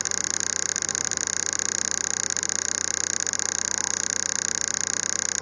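A train's locomotive engine idling steadily while the train stands still: an even low hum with a steady high hiss above it.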